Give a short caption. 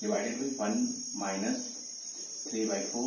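A man speaking Hindi while working a maths problem, over a steady high-pitched trill of crickets.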